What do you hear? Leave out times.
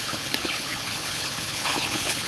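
Metal spoon lightly tapping and scraping in a pan of syrup-soaked sticky rice.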